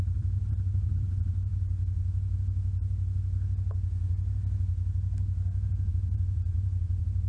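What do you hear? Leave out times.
ATV engine running at a steady speed, a constant low drone that holds the same pitch throughout.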